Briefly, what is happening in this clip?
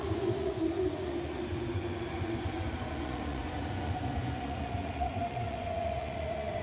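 Toei 6300-series electric commuter train running, heard from inside the car: a steady running rumble with whining motor tones that slowly fall in pitch.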